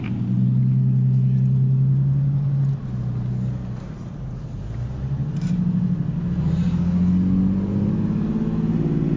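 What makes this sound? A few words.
car engine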